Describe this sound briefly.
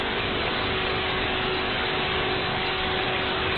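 Steady, even static hiss with a faint constant hum on the audio track of an analog FPV video recording, with no audible motor or propeller sound.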